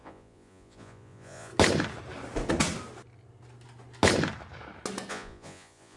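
Two loud gunshot sounds, about two and a half seconds apart, each followed by a short clatter of clicks and knocks.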